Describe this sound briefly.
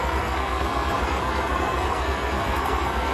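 Scania LBS141's 14-litre V8 diesel idling steadily, with no change in engine speed.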